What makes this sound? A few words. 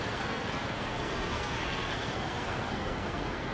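traffic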